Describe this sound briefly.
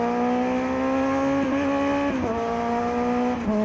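Kawasaki Z900's inline-four running through a LeoVince LV10 Carbon slip-on exhaust while riding.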